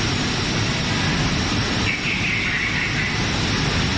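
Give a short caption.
PVC pipe extrusion line with its online belling machine running: a steady machine noise with a constant high whine through it. Short falling whines rise above it several times.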